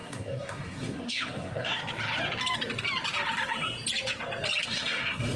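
Budgerigars chattering and warbling: a sharp falling call about a second in, then a busy run of quick high chirps and squawks.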